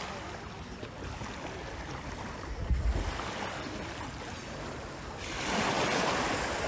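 Small waves lapping at the shoreline of a calm sea, with a louder wash of water about five and a half seconds in and low wind rumble on the microphone.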